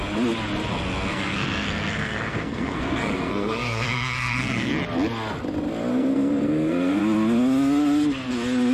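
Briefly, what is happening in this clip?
Yamaha 250 dirt bike engine under race throttle.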